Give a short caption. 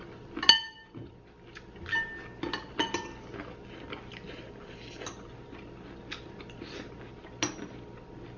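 Metal spoons and chopsticks clinking and scraping against ceramic bowls, with chewing.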